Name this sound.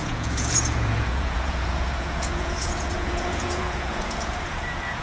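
jingling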